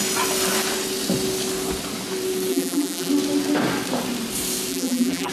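Pancake batter sizzling as it fries in a hot frying pan on an electric stove, with a steady hum underneath and a few brief clicks of the pan and utensils.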